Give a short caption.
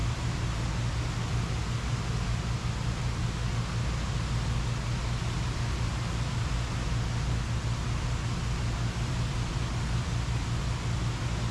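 Steady rushing and splashing of Buckingham Fountain's water jets, with a steady low rumble underneath.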